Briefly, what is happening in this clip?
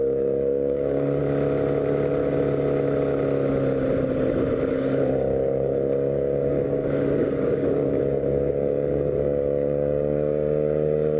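Kawasaki Ninja ZX-10R SE's inline-four engine running at steady high revs under the rider, heard from onboard the bike. The engine note holds nearly level, dipping and rising slightly a few times through the bends.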